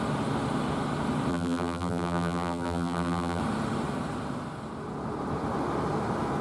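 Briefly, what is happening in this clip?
Steady drone of nearby road traffic, motor vehicles running past with a low engine hum.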